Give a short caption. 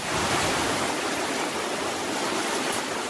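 Rain falling steadily, an even hiss without let-up.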